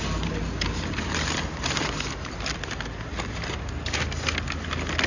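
A vehicle engine running steadily, a low rumble, with scattered light clicks and rustles over it.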